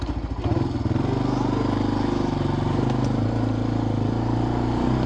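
ATV (four-wheeler) engine running steadily under way, louder from about half a second in.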